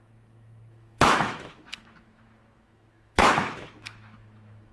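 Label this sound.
revolver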